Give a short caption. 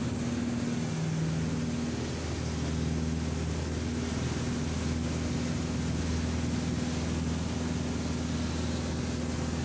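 Piper PA-28 light aircraft's piston engine and propeller running steadily during takeoff, heard loud inside the cockpit.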